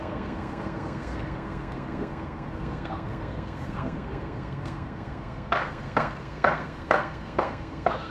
Church Ln, Belfast, UK - Church Lane
Recording in front of two bars which are now closed/closing (Bullitt - closed and Bootleggers - closing), at Bootleggers they were removing outdoor terrace fencing, multiple tools being used (hammers, drills, etc…), and a few passerby. Beginning of Lockdown 2 in Belfast.